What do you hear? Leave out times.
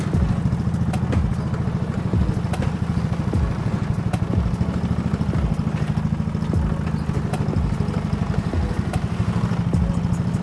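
McCulloch M125-97 riding mower's Briggs & Stratton engine running steadily while the mower drives, with a scatter of clicks and crackles over the engine's deep drone.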